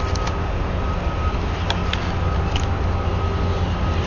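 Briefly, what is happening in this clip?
Steady low background rumble with scattered faint clicks and taps as a cut plastic water-jug camera cage and its rubber bands are handled.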